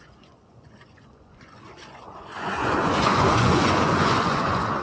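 Ocean wave breaking right at a microphone held at water level: the rush of whitewater swells about one and a half seconds in, stays loud for a couple of seconds, then fades.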